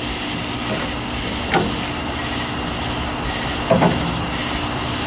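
Metal tongs clicking against a steel mesh grill grate as corn cobs are shifted, two sharp clicks about one and a half seconds in and about three and a half seconds in, over a steady low background noise.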